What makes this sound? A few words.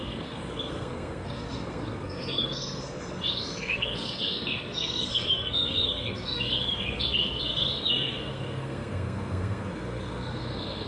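bird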